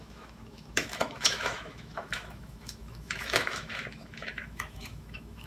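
Metal fork clinking and scraping against a glass salad bowl as it stirs and picks through spinach salad, in scattered short clicks and rustles.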